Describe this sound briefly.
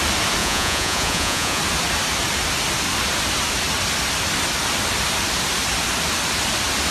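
Waterfall: falling water making a steady rushing noise.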